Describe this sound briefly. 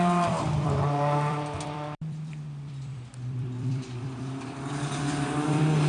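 Two rally cars, one after the other, driven hard on a gravel stage: each engine note climbs as the car accelerates toward the camera, with a hiss of tyres and thrown gravel.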